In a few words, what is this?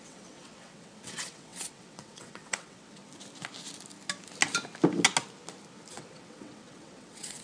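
plastic packaging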